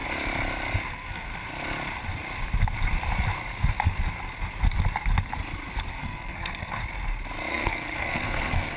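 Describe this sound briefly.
Yamaha WR450F 450 cc four-stroke single-cylinder dirt bike engine revving up and down as it is ridden hard over rough off-road trail, with constant thumping from the terrain.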